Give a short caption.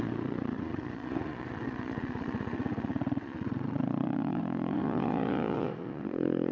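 Kawasaki KLX230's single-cylinder four-stroke engine running on the move, its pitch rising and falling with the throttle, with a few short drops in level along the way.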